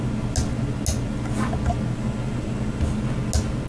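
Three sharp computer-mouse clicks, about 0.3, 0.8 and 3.3 s in, as chess moves are made on screen, over near silence.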